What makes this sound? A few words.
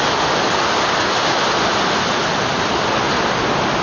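ocean waves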